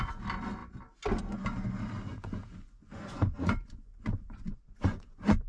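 Steel console-safe lid scraping and knocking against the plastic walls of a truck's center console as it is worked into place: scraping in the first half, then a series of short sharp knocks.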